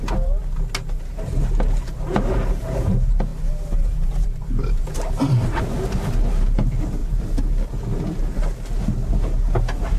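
Repeated clicks, knocks and rustling as crash helmets and a balaclava are pulled on and adjusted inside an enclosed powerboat cockpit. A steady low hum runs underneath, with faint voices in the background.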